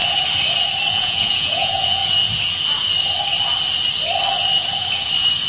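Night-time rainforest chorus: a steady high insect drone, partly pulsing, with a lower rising call repeating roughly every second.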